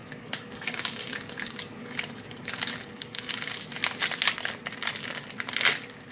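Crinkly plastic wrapper of a packet of banana-cream wafers crackling irregularly as it is handled and opened by hand.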